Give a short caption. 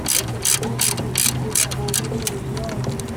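Socket ratchet wrench clicking in short bursts on each return stroke as a 17 mm brake caliper mounting bolt is backed out.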